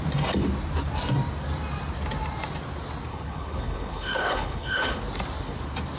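Light knocks of the wooden loading ramp on the model layout being handled and raised by hand, the sharpest about half a second in, over a faint low hum. Two short high beeps about half a second apart come a little after the middle.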